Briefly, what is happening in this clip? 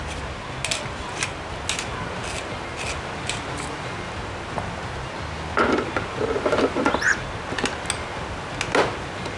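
Pepper mill grinding with a run of sharp clicks.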